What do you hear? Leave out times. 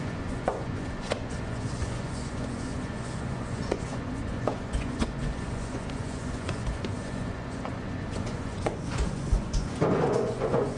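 Bakery kitchen work: scattered knocks and taps of a knife or tools on a work surface.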